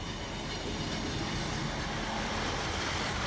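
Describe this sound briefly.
Diesel multiple-unit trains at a station platform. A unit's engine and wheels rumble louder as it runs past close by.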